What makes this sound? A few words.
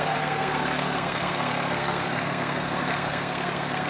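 tractor engine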